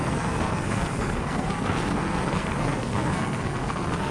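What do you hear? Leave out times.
Motorcycle engine running at a steady cruise, with wind and road noise on the microphone of the moving bike.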